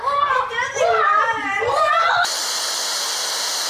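A child's voice calling out excitedly for about the first half, then an abrupt cut to a steady, even static hiss, TV white noise used as a transition.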